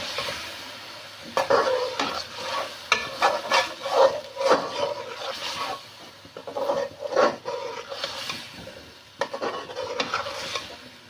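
A spoon stirring and scraping chicken and yogurt masala around a metal pot over the flame, in irregular strokes, with the masala sizzling as it is fried (bhuna) to cook off the yogurt's water. The stirring eases off near the end with a few sharp knocks.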